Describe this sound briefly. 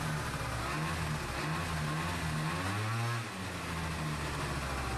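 MBK Booster scooter's two-stroke engine running and being revved up and down, the pitch rising and falling repeatedly.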